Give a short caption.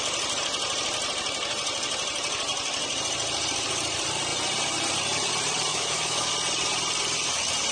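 Dnepr MT9 sidecar motorcycle's flat-twin engine running on the road with wind rushing over the microphone.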